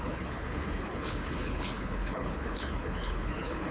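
A person chewing a mouthful of fried green peppers, with short crunchy clicks about every half second, over a steady low rumble of background noise.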